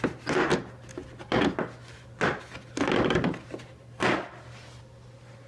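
Chrome sockets being handled and set back into a moulded plastic socket-set case: a string of clicks and knocks, the loudest a sharp knock a little after four seconds in.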